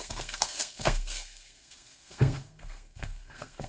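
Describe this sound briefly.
A cardboard trading-card box being handled and opened on a table: a few sharp knocks.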